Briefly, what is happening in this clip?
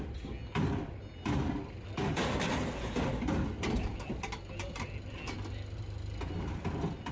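Scrap metal being handled and tossed about in the back of a van: repeated sharp clangs and knocks.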